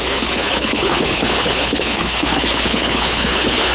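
Footsteps of several people walking on hard pavement: many irregular clacks, several a second, over a steady hiss and low hum.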